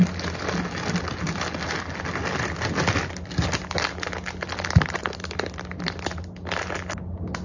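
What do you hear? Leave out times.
Clear plastic pastry wrapper crinkling and rustling in irregular bursts as it is handled and opened, with a few sharp clicks and taps.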